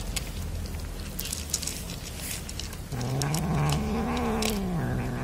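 Cats crunching dry kibble, heard as scattered small clicks, and about two and a half seconds in one cat gives a single low, drawn-out call that rises in pitch and falls back over some two seconds.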